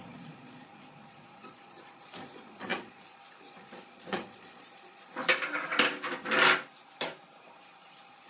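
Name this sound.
broom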